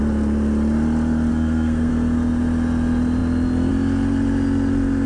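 Can-Am Outlander XMR 1000 ATV's V-twin engine running at a steady cruise, its note rising slightly about four seconds in.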